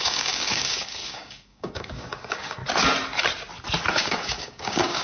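Handling noise from opening a cardboard blaster box of trading cards: scattered rustles, taps and clicks, with a short gap near one and a half seconds in and a sharp click about two and a half seconds in.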